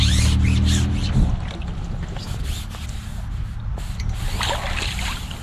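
Water splashing as a small fish is drawn across the surface and scooped into a landing net, with a stronger burst of splashing about four and a half seconds in as the net comes out of the water. A low steady hum stops about a second in.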